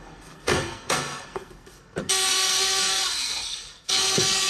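Small cordless electric screwdriver with a Torx bit backing out fairing screws. A couple of sharp knocks come first. Then the motor runs with a steady whine for under two seconds, its pitch sliding down as it stops, and starts running again just after.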